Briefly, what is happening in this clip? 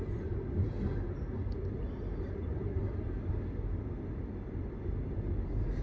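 Steady low rumble of a passenger train running along the rails, heard from inside the carriage.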